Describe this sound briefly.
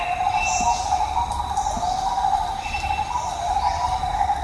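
Several birds calling.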